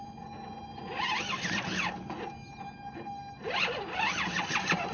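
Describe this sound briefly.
Electric motor and gearing of an RC rock crawler whining in repeated bursts as the throttle is worked, crawling over river rocks.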